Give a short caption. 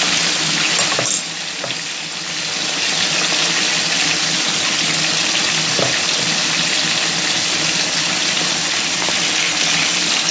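Pork pieces deep-frying in a pan of bubbling oil.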